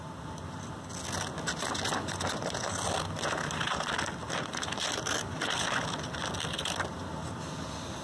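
Scissors snipping through a sheet of paper: a run of crisp, crunching cuts that starts about a second in and stops about a second before the end.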